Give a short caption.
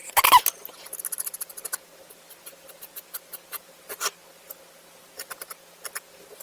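Metal palette knife scraping and tapping decorative plaster on a palette board, giving a run of small irregular clicks and scrapes.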